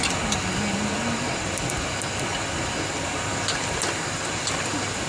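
Steady background noise with a few light, sharp clicks of aluminium idli steamer plates being handled.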